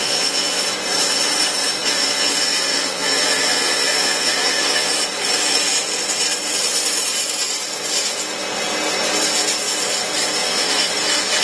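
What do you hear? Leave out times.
Band saw cutting a curve through a thick pine board: the saw runs steadily with a constant whine while the blade rasps through the wood.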